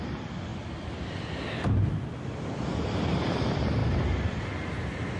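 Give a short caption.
Rushing wind noise, swelling and easing.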